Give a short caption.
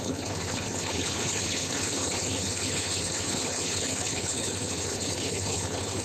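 Urad and moong dal batter fritters deep-frying in a kadhai of hot oil: a steady sizzle.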